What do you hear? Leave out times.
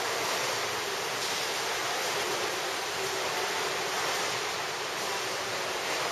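Steady splashing and churning water from several swimmers doing freestyle strokes and kicks in a pool.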